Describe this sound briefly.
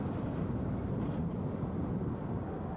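Freight train cars rolling past: a steady, loud rumble and rattle of steel wheels on rail.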